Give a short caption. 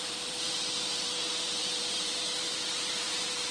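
Industrial vacuum cleaner (MaxVac Compact 110 with an 11 kW vacuum pump) running, air rushing loudly through the suction hose and floor nozzle as spilled feed pellets are vacuumed off a concrete floor.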